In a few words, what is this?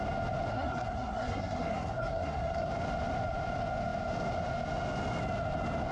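drone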